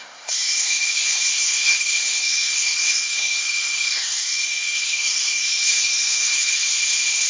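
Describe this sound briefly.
Hand grinder running at a steady high-pitched whine with a strong hiss, in two long runs that each wind down.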